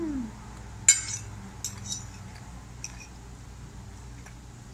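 A metal fork clinks against a ceramic plate: one sharp clink about a second in, then a few lighter taps. At the very start, a cat's meow falls in pitch and fades out.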